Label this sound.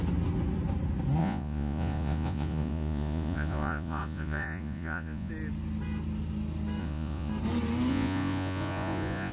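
car engine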